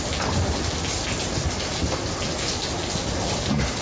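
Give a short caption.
Steady rainfall, an even hiss of rain coming down hard, with a few faint knocks.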